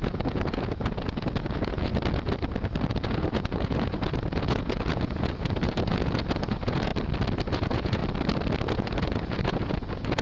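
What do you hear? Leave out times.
Motorcycle cruising steadily at about 87 km/h: a loud, unbroken rush of wind on the microphone mixed with engine and road noise.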